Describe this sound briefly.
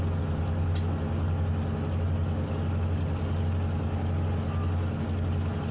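Boat engine running steadily: a loud, even, low drone with a constant hum.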